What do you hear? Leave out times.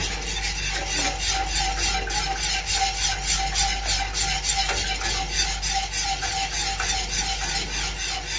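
A spoon scraping round and round a saucepan in steady, repeated strokes as custard cream of milk, flour, eggs and sugar is stirred while it heats and slowly thickens.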